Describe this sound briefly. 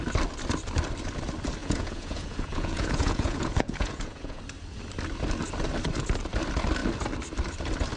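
Downhill mountain bike ridden fast down a rough bike-park trail, heard from the rider's action camera: steady wind rush and tyre roar on dirt, with constant rattling and knocking from the bike over bumps and rocks.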